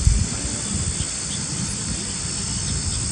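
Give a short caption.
Outdoor ambience.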